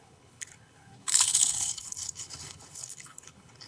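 Biting into a crispy fried dilis (small anchovy) in a flour-and-cornstarch coating: one loud crunch about a second in, then quieter crunching as it is chewed.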